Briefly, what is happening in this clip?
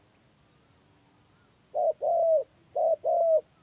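Spotted dove cooing.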